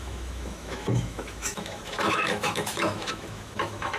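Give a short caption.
Metal hand tools clinking and knocking on the parts of a scrap diesel engine as it is taken apart.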